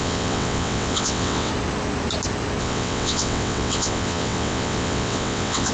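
Computer mouse button clicking faintly five times, each a quick double tick of press and release, over quiet room tone with a faint steady hum.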